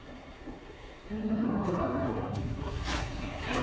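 A deep, monstrous growling roar, the voice of a demon, starts about a second in and arcs up and down in pitch. A second snarl follows near the end.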